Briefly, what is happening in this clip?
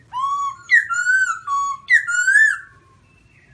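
Black-throated laughingthrush (Garrulax chinensis) singing.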